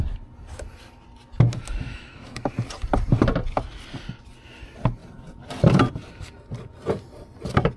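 Irregular plastic knocks, clicks and rubbing of an engine air box being handled and worked back into place in the engine bay, with louder knocks about one, three and five and a half seconds in.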